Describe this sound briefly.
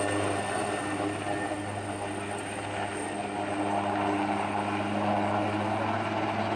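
Attack helicopter flying a display pass.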